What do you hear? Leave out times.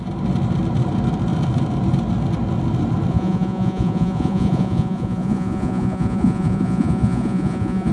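Jet airliner cabin noise: the steady roar of the engines and airflow heard from a window seat, with a faint steady hum.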